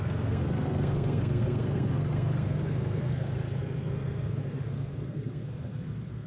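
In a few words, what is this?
traffic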